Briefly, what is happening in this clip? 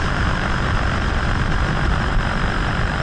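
Surf breaking on a lava-rock shore: a steady low rumble and wash of waves, with a faint steady high tone beneath it.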